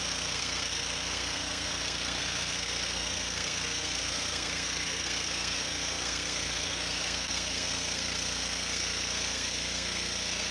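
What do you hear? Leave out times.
Pressure washer running with a steady machine drone and hiss.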